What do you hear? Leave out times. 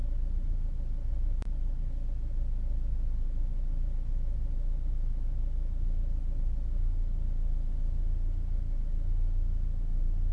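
Peugeot 206 on the move.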